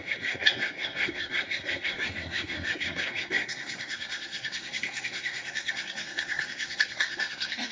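Small hand saw cutting through a wooden plunger handle: rapid, steady back-and-forth strokes with a raspy scrape, stopping near the end.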